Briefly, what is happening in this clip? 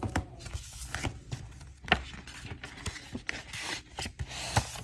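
Paper banknotes and cash envelopes handled by hand: irregular rustling and crinkling with sharp flicks as bills are pulled out and counted.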